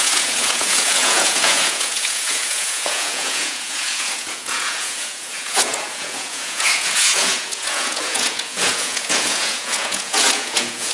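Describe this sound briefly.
Plastic masking film and masking paper being pulled off a truck bed, crinkling and tearing in a dense, continuous crackle of rustles.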